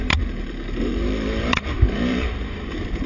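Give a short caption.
Dirt bike engine revving up and down as it is ridden over rough ground, with low thumps and clatter from the bike and a few sharp knocks.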